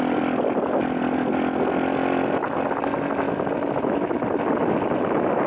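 Road traffic with a truck driving ahead: a steady engine hum gives way about two and a half seconds in to rushing road and engine noise. There is a single sharp click about three seconds in.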